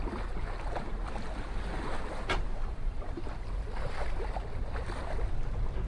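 Water splashing and rushing along the hull of a sailing yacht under way, in irregular splashes over a steady low rumble.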